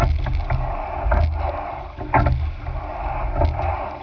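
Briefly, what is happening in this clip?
Rowing shell under way with four oarsmen.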